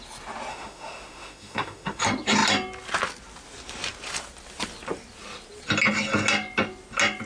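Old steel bench vise being tightened by its handle: metallic clicks and rattles of the screw and sliding handle bar, in two bursts about one and a half and five and a half seconds in.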